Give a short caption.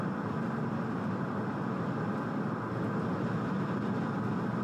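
Steady road noise inside a moving car: tyres and engine running without a break.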